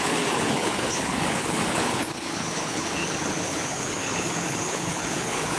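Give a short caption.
Heavy road traffic with trucks passing close by.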